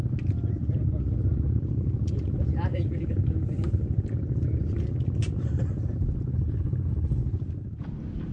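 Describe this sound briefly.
Small boat engine running steadily with a low, even rumble, and a few faint clicks over it.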